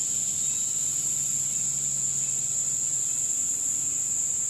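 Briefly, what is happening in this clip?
Insects singing in a steady, high-pitched chorus: one unbroken shrill tone, with a fainter, higher buzz above it that keeps starting and stopping. A faint low hum runs underneath.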